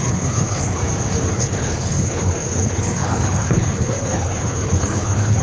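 Cricket trilling steadily on one high-pitched, unbroken note. Two faint ticks of a pencil against a ruler and paper come through, one a little past the middle and one near the end.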